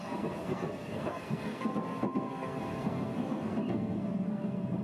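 Nishitetsu electric commuter train running along the line, heard from inside the passenger car: a steady rumble of wheels on rail, with a thin whine that comes and goes.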